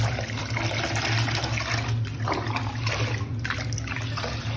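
Water poured from a plastic dipper splashing over a wet dog standing in a bathtub, a steady run of pouring and splashing, with a low steady hum beneath it.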